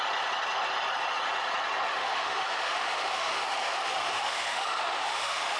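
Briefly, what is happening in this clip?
RC 8x8 military truck running: a steady, engine-like mechanical drone with a rattle, starting abruptly.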